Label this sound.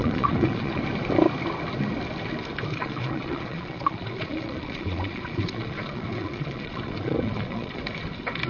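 scuba bubbles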